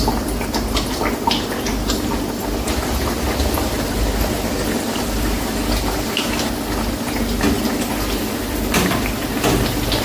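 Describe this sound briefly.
Besan-battered bottle gourd slices shallow-frying in hot oil in a frying pan: a steady sizzle full of small crackling pops, with a few sharp knocks of a slotted metal spoon against the pan.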